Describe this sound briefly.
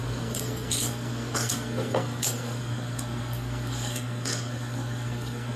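A metal spoon clinking and scraping against a bowl as a child scoops noodles: several irregular clinks.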